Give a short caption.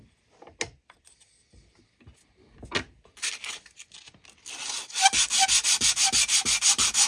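Sandpaper rubbed back and forth over a turned wooden clothespin by hand, in quick, even strokes. The sanding runs in three spells.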